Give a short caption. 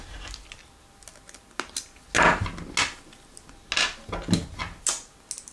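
Scattered small clicks and knocks from a liner-lock folding knife and a small screwdriver being handled during reassembly.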